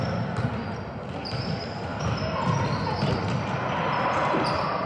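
Sounds of a game in play in a gym: a ball bouncing on the floor, short high squeaks scattered throughout, over a steady murmur of crowd chatter.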